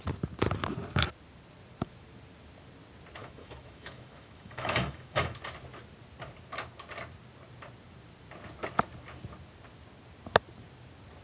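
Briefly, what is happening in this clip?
Handling noise.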